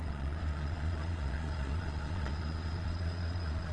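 Norfolk Southern diesel-electric locomotives rolling slowly past at close range as the train heads out, their engines running with a steady low rumble and a faint high whine above it.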